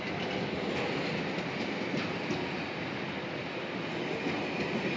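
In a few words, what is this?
freight train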